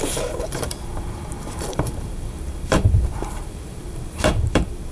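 A few small, sharp clicks and taps from handling the parts of a model sailboat (a thin wooden boom stick, the cloth sail and its cord) on a work table. The loudest come about three seconds in and again about a second and a half later.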